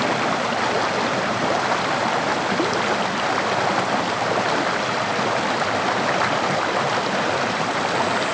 Zhonggua River, Puli Township - The sound of the river
The sound of the river
Zoom H2n MS+XY +Spatial audio